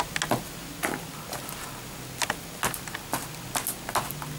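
Light, irregular taps and clicks of a lump of homemade hand gum being pressed and tapped on a tabletop, loudest near the end.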